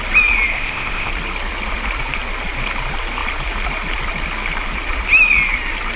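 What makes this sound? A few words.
buzzard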